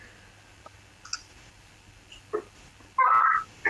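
A few faint, sparse computer mouse clicks over a very quiet call line, with one slightly louder sound lasting about half a second near the end.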